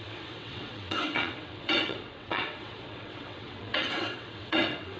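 Plastic spatula stirring shredded vegetables in a non-stick frying pan, knocking and scraping against the pan about seven times at uneven intervals.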